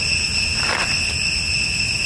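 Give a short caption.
Steady, high-pitched drone of insects in the forest, one unbroken tone with overtones, with a few short rustles of dry leaf litter.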